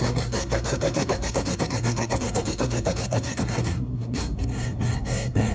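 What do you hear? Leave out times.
Pencil shading on a cotton prayer scarf.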